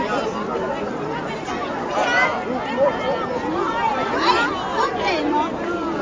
Centre, Ottignies-Louvain-la-Neuve, Belgique - A film called tomorrow
The 750 students of St-Jean Baptist college in Wavre went to see a film called "tomorrow", for a sustainable development. On the main place of this city, they make an "holaa" dedicate to the planet.
Ottignies-Louvain-la-Neuve, Belgium